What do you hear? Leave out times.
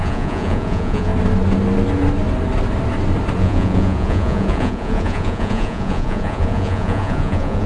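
Hino RK8 bus diesel engine running under way, heard inside the cabin with road rumble and body rattles.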